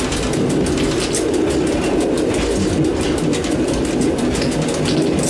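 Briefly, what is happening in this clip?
EN57 electric multiple unit running along the line, heard from the driver's cab: a steady rumble of motors and wheels on the rails, with frequent rattles and clicks.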